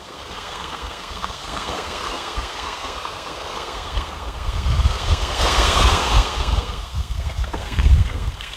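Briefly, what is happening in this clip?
Gentle surf washing up onto a sandy beach, swelling and fading a few times.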